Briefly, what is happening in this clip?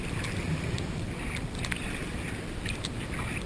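Sea kayak being paddled.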